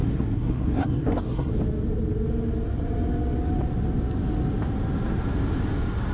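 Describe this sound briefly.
Heavy wind noise buffeting a bicycle-mounted action camera's microphone while riding, with car traffic passing alongside.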